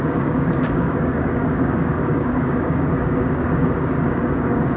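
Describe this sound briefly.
Steady drone of an Airbus A321's jet engines and rushing air, heard inside the passenger cabin, with a steady low hum under it.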